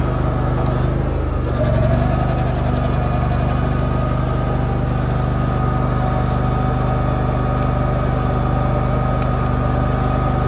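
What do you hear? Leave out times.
Cub Cadet GT2544 garden tractor's engine running steadily under load while it drags a box blade through sand.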